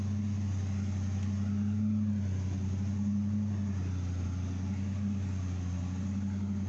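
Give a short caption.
Engine of an old flatbed log truck loaded with pine logs, running under load on a steep dirt forest track.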